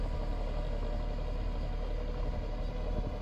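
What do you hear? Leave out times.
Farm tractor engine running steadily while working a muddy field.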